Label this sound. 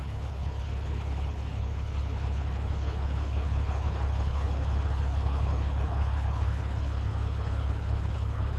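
truck engine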